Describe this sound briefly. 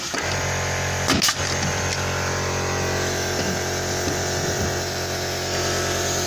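50mm galvanised ring nails being driven into timber matchboard.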